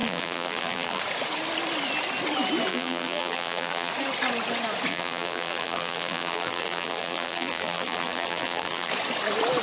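Shallow river running over rocks, a steady rushing and trickling of water, with faint voices now and then.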